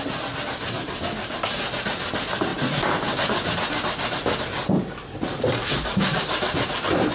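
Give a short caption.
Vegetables being grated by hand on a metal grater: a continuous rasping scrape, with a few sharp knocks against the board along the way.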